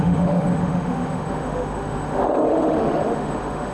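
Steady low background rumble with a soft swell of noise about two and a half seconds in.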